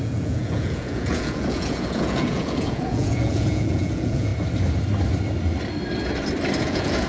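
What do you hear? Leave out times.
Tram running on its rails: a steady low rumble with wheel and rail clatter.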